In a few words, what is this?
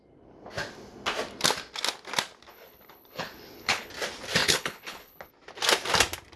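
toy blaster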